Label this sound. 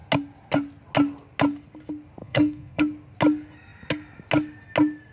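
machete chopping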